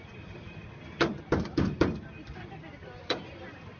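Sharp knocks of hard objects on a stainless steel counter while ice gola is prepared: four quick ones within about a second, then a single one about a second later, over steady stall background noise.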